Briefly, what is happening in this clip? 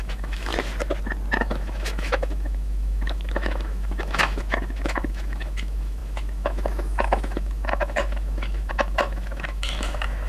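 Phillips screwdriver turning the screws back into a ceiling fan's motor cover: irregular small clicks and scrapes of the tool in the screw heads and on the housing, over a steady low hum.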